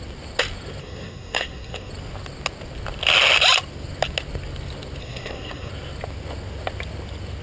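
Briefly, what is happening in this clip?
Rustling and scraping of a player's gear and footsteps over a low steady hum, broken by a few sharp isolated snaps.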